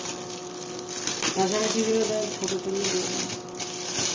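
Fruit being cut on a boti, the curved foot-held Bengali kitchen blade: a few sharp clicks of cutting over a steady hiss, with a faint voice in the background about halfway through.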